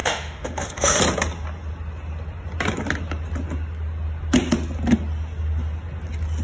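Plastic toys and objects clicking and knocking against a plastic storage box as they are handled, in scattered clusters, with the sharpest pair of knocks about four seconds in. A low steady hum runs underneath.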